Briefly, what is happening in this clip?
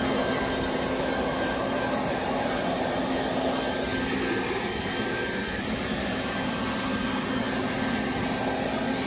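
Harbor Freight Portland 12-amp corded electric 3-in-1 blower-vacuum-mulcher running in blower mode, blowing dry leaves. A steady motor whine sits over a rush of air.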